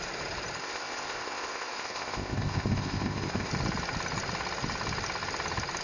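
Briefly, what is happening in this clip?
Audi 3.0 TFSI supercharged V6 running cold with a knocking rattle from the top of the engine, which the owner takes for the upper driver's side cam chain tensioner.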